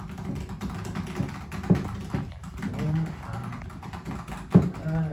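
Scattered clicks and knocks from hands working with objects inside a wooden barrel, the loudest a little past four and a half seconds in, with short quiet voice sounds in between.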